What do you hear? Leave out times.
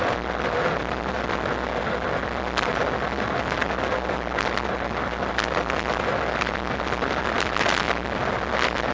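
Steady riding noise from a Bafang BBSHD mid-drive electric bike under way: wind on the microphone and rolling noise, with scattered sharp clicks and rattles throughout.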